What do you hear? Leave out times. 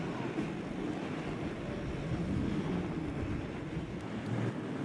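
Wind buffeting the bike-mounted camera's microphone and fat-bike tyres rolling fast over packed snow, with a low hum that wavers up and down.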